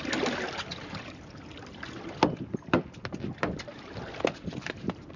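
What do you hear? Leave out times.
Handling noises on a small fishing boat.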